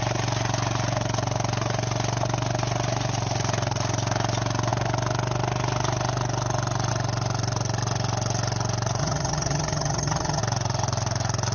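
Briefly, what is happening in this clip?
ATV engine running at a steady speed while the quad drives through snow on homemade half-tracks, with a constant hum and a noisy rush above it.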